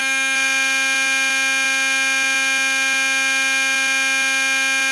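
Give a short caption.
Dial-up modem connecting: a long, high, steady beep from the answering modem.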